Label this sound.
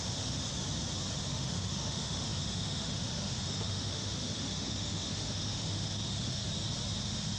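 background noise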